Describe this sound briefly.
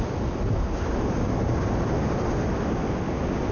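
Sea surf breaking and washing up a sand and pebble beach, a steady rushing wash that swells and eases as each wave comes in. Wind rumbles on the microphone underneath.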